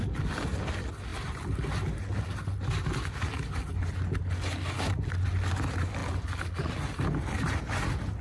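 Rubber-gloved hands scrunching and crumpling fabric, giving a stream of irregular soft crackles and rustles over a low hum.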